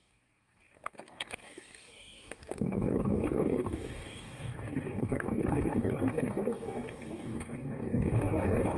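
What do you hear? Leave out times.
Scuba regulator breathing heard underwater.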